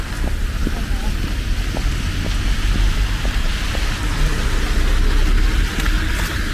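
Street traffic: cars driving on a wet, slushy road, their tyres hissing, swelling as one passes about five and a half to six and a half seconds in, over a steady low rumble. Footsteps tap on the pavement.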